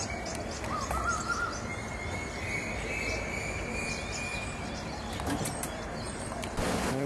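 Birds calling faintly over a steady outdoor background. There are short high chirps, a quick run of rising notes, then a long thin whistled note. Near the end comes a sudden rush of wind noise.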